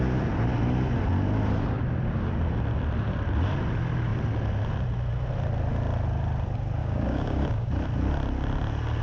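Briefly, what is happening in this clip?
Yamaha Raptor 700 quad's single-cylinder four-stroke engine running under load off-road, its pitch rising and falling with the throttle several times, over steady rushing noise.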